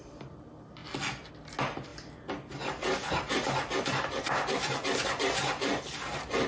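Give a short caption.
Large kitchen knife cutting an onion on a plastic cutting board.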